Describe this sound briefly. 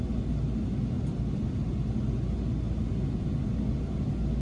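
Steady low rumble inside a Washington Metrorail Breda 2000-series railcar, with an even level throughout.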